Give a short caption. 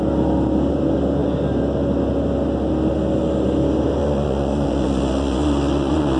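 Kobelco SK135SR excavator's diesel engine running steadily under load while the machine digs and swings, with tones that step up and down in pitch as the hydraulics are worked.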